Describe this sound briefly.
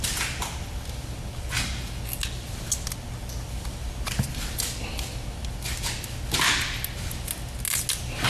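A small clear plastic camera box being opened and handled: scattered light clicks and rustles of plastic. A steady low hum runs underneath.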